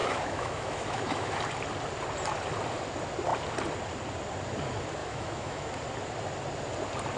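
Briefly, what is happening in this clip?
Flowing water with splashing and sloshing as someone wades in shallow pond water and moves a pump's suction hose about, with a few knocks.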